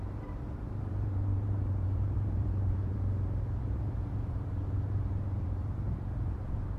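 Steady low engine hum, with one short knock near the end.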